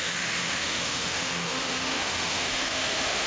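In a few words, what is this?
tractor engine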